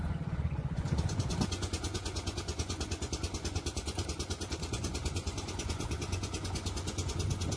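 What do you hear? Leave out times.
Tractor diesel engines running steadily as Sonalika tractors drive along a dirt farm track.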